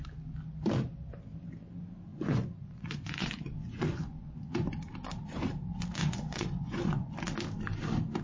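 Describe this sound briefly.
Hands kneading, squeezing and poking a large mound of fluffy slime made from shaving foam and glue, giving a quick, irregular run of crackling clicks and pops.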